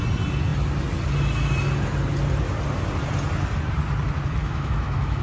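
Diesel tractor engine idling steadily, with an even low hum.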